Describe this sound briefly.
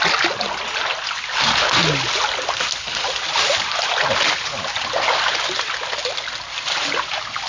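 Water sloshing and splashing around several people wading waist-deep, with many short splashes and the crackle of dry palm fronds being pulled out of a brush pile in the water.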